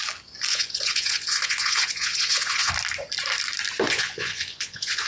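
Plastic toy packaging crinkling and rustling as it is opened by hand, with two soft knocks about two and a half and three and a half seconds in.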